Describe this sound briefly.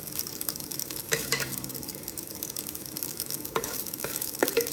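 Food frying and sizzling in a pan while it is stirred, with a few sharp clicks of a utensil against the pan.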